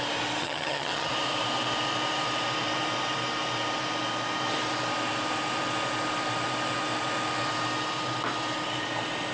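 Hot-air rework station blowing a steady hiss with a faint whine over a MacBook Pro logic board while the re-soldered chip is heated. A single short click comes near the end.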